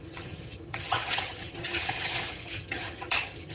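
A spoon stirring a crumb-crust mixture of crumbs, sugar and melted butter in a plastic bowl: soft scraping with a few sharp clicks of the spoon against the bowl, the loudest near the end.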